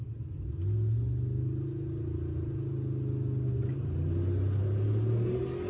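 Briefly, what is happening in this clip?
Duramax turbodiesel pickup engine heard from inside the cab.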